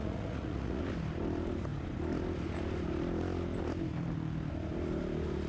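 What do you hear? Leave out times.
Race quad (ATV) engine running hard, its pitch rising and falling as the throttle opens and closes.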